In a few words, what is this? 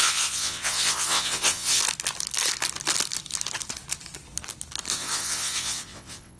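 foil wrapper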